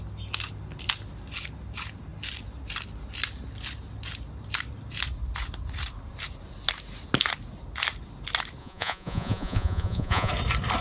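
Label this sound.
pepper grinder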